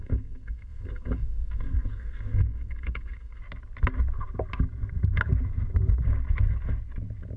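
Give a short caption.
Wind buffeting the camera's microphone: a gusting low rumble that rises and falls throughout.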